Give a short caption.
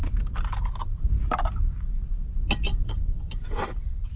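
Light knocks and clicks of camp cookware being handled.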